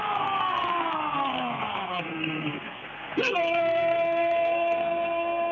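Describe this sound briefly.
Spanish-language football commentator's long goal cry.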